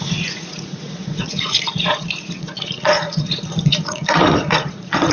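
Tamarind water being poured into a pan of cooked tomato and spice masala, splashing and dripping in irregular spurts.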